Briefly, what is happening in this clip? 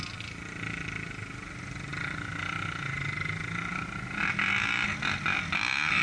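Distant pickup truck engines running and revving in a mud pit.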